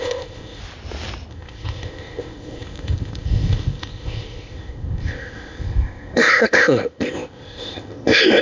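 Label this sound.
cough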